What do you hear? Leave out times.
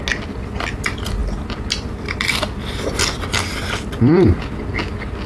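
Close-up chewing and biting on a piece of crab from spicy braised seafood, with scattered small crunches and clicks.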